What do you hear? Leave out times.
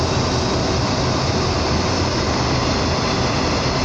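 Container freight train passing at steady speed.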